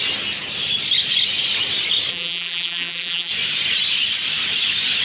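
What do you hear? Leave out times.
A room full of budgerigars chattering together: a dense, continuous high twittering, with a low steady hum underneath.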